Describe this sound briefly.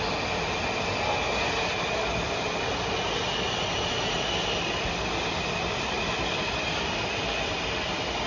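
Washington Metrorail train running along the platform in an underground station: a steady, loud rumble of wheels and traction motors with a thin high wheel squeal over it, echoing under the station's vaulted concrete ceiling.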